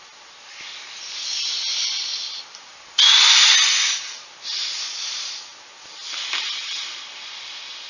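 A man breathing out in long, heavy sighs, four of them. The second starts suddenly and is the loudest.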